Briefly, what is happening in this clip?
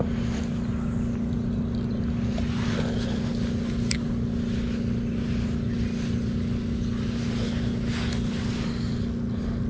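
A steady motor hum at a constant pitch.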